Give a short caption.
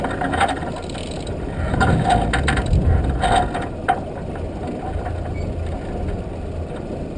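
A yacht's headsail being rolled in on its roller furler.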